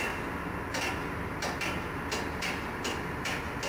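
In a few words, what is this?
hammering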